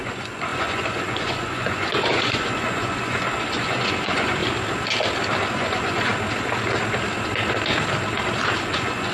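Sheet of origami paper rustling and crackling as it is folded and creased by hand, with a handful of sharper crinkles spread through, the loudest cluster about two seconds in.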